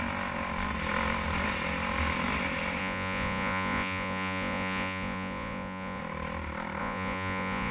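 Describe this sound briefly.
Dirt bike engine riding under load.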